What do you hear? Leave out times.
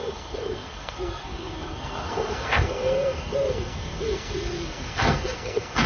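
A saddle-tank steam locomotive moves slowly.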